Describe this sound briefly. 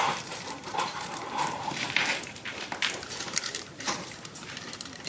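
Spent metal cartridge cases clinking and rattling against each other as hands rummage through a heap of them, in quick irregular jingles.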